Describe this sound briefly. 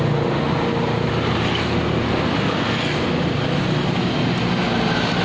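Steady street traffic noise with the hum of vehicle engines.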